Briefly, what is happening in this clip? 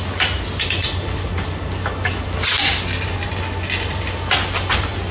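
Scattered metallic clicks from a long torque wrench and socket as an LS engine's new harmonic balancer bolt is pulled through its final torque angle.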